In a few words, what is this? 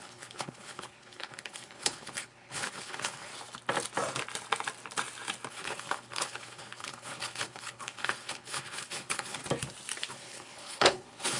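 bubble mailer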